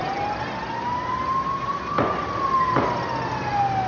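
A siren wailing, slowly rising and then falling in pitch, with two gunshots cracking out about two and three seconds in.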